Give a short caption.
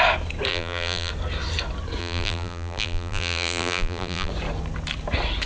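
Close-miked eating: chewing and slurping spicy fried instant noodles, crunching bites of raw cucumber, with spoon and fork clicking on the table between mouthfuls.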